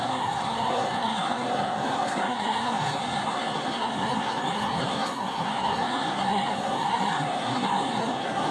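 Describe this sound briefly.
Model freight train rolling past on the layout's track: a steady whir of small wheels on rails.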